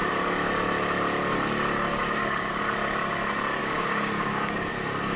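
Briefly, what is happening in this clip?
Small two-wheeler's engine running steadily at low riding speed on a rough gravel lane, under a steady hiss of wind and road noise.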